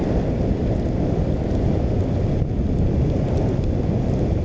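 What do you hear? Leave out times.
Wind buffeting the microphone of a camera riding along a dirt trail: a steady low rumble.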